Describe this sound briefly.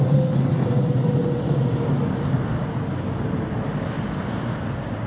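City road traffic: cars and a tram driving past. Soft swells of noise come first.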